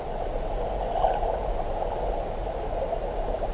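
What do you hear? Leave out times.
Steady, muffled rush of flowing river water heard underwater through a GoPro Hero 3's waterproof housing.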